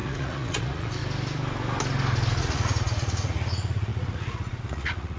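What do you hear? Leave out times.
An engine idling steadily.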